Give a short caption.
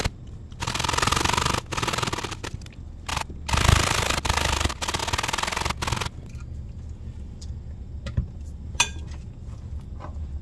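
Zucchini being shredded on a stainless steel box grater.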